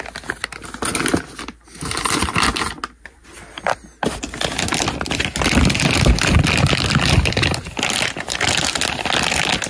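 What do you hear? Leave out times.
Clear plastic bag crinkling as it is handled and worked open around a small remote encoder unit.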